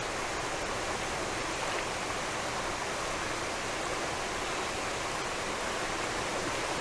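Steady rush of river water flowing over the rocks of the shore shallows.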